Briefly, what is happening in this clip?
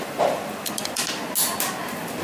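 Small, sharp metallic clicks as a brass pivot pin and washers are handled and seated on a straight razor's walnut scales: a few single clicks.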